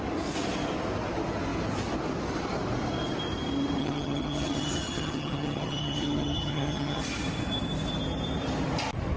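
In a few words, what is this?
subway train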